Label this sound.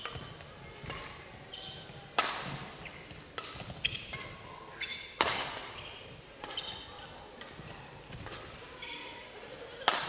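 badminton racket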